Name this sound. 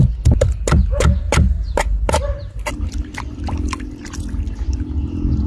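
fish scaling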